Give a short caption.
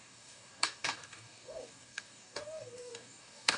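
Cutlery clinking against a plate during a meal: a handful of sharp clinks.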